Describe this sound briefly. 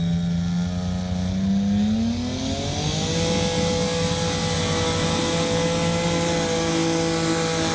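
Small pulling tractor's engine at full throttle hauling a weight-transfer sled down the track.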